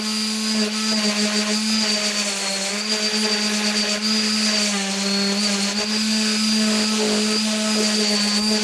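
Electric motor of a workshop power tool running steadily, a constant hum whose pitch dips slightly now and then as load comes on.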